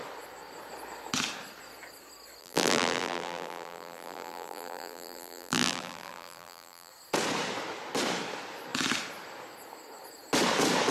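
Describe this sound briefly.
A Red Lantern 'Unusual Style' 500-gram, 18-shot fireworks cake firing its shots in sequence.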